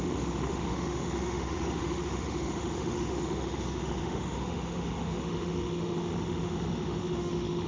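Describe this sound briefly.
Diesel engine of a PKP Cargo SM42 shunting locomotive running steadily at low revs as the locomotive moves slowly past. Birds chirp faintly over it.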